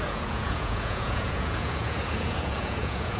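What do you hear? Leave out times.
Steady low rumble of motor-vehicle noise, with no distinct events, and voices faintly in the background.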